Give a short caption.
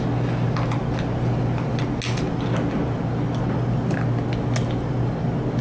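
Small clicks and taps of a hand tool working the pins and parts of a Spyderco Endura 4 folding knife's plastic handle scale during disassembly. The clicks are scattered.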